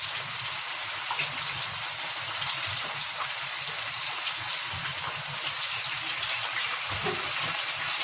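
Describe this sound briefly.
Semolina-coated fish pieces frying in hot oil in a frying pan: a steady sizzle with small scattered crackles.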